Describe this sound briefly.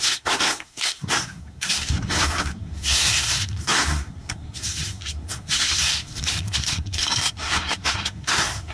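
Leca clay pebbles and seramis granules rattling and crunching against a plastic pot as they are poured in and worked around orchid roots: many short clicks and scrapes.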